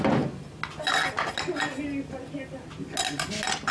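Metallic clinks and clicks of a DeWalt DWC410 tile saw's parts and its diamond blade being handled, in two short clusters, about a second in and again near the end.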